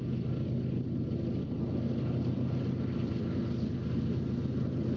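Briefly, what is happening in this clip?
Double-stack freight train approaching and passing, its diesel-electric locomotives running under load and growing louder.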